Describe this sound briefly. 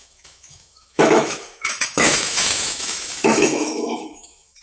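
Metal spoon clinking and scraping in a steel pot of frying onions.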